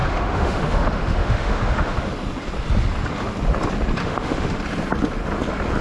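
Wind rushing over the microphone of a mountain bike riding fast down a dirt and gravel singletrack, with a steady low rumble from the tyres and frame. Scattered sharp clicks and rattles from stones and the bike over the bumps.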